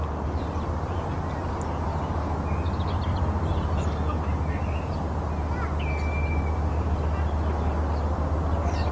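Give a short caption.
Steady low rumble of outdoor riverside ambience.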